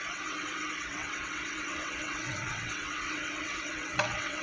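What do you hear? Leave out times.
Steady hiss from a pan of cooking oil heating over a wood fire in a mud stove.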